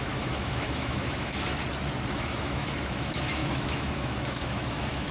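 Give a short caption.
Chicken karaage deep-frying in a large wok of hot oil: a steady, dense sizzle and crackle of bubbling oil, with a steady low hum underneath and a few sharp clicks.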